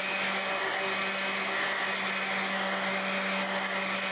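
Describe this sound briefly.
DeWalt random orbital sander running steadily, sanding the old finish off a wooden toerail: a constant motor hum with the rasp of the pad on the wood.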